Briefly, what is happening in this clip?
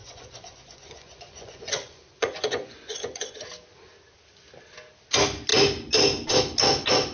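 Hammer beating on a seized bolt in the front radius rod mounting of a VW T3 bus.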